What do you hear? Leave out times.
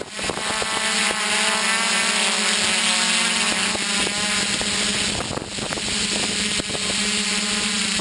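Multirotor drone's motors and propellers humming steadily, the pitch wavering slightly as the motors adjust.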